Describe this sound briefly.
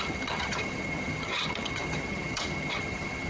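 Scattered small clicks and taps as a graphics card's metal bracket and edges knock against the computer case while it is lined up with the expansion slot.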